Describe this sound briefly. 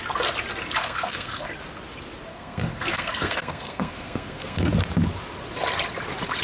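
Hands swishing lemongrass, limes, chillies and galangal in a metal pot of water.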